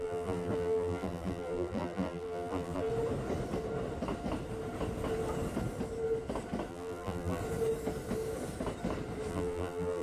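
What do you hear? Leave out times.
A Kintetsu electric train running past, its wheels clattering over the rail joints, with steady high ringing tones above the rumble.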